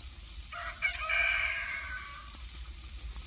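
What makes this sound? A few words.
grilling meat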